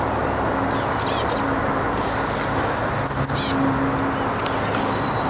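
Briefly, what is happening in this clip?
Small songbirds singing.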